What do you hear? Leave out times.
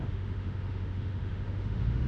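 Pickup truck engine running in a low, steady hum, heard from the driver's seat through an open window.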